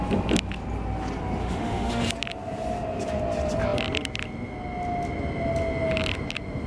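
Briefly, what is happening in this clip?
Keikyu New 1000 series train's Toyo hybrid SiC VVVF inverter and traction motors whining with a slowly falling pitch as the train decelerates on approach to a station, over rumbling running noise and scattered clicks from the wheels and rails.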